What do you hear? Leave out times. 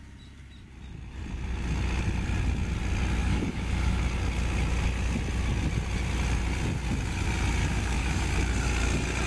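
John Deere 2850's four-cylinder diesel engine running steadily under load while pulling a disc harrow.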